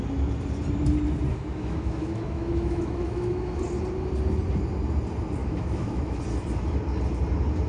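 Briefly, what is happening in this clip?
MTR M-Train electric multiple unit running, heard from inside the passenger car: a steady low rumble of wheels on track.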